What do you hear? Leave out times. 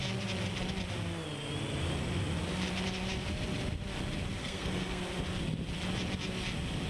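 DJI Phantom quadcopter's electric motors and propellers, heard close up from the camera it carries: a continuous motor drone whose pitch keeps rising and falling as the motors speed up and slow down while it manoeuvres, over a rush of air.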